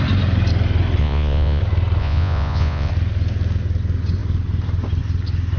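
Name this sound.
vehicle engine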